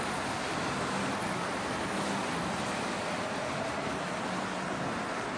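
City street traffic: a steady wash of passing vehicles, with a low engine drone coming through twice.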